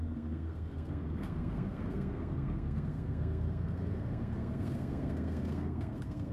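Isuzu KC-LV city bus's V8 diesel engine running hard under load, heard from inside the cabin. Its whine climbs in pitch over the first five seconds or so and falls away in the last two, with a few rattles of the bus body.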